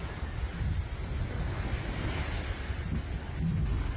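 Steady wash of small waves on a sandy shore, with wind rumbling on the microphone.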